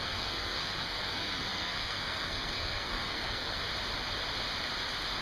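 Heavy tropical downpour: rain falling in a steady, even hiss.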